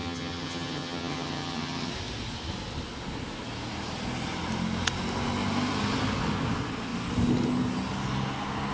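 An engine running, growing louder from about halfway through, loudest near the end and then easing a little, with a single sharp tick in the middle.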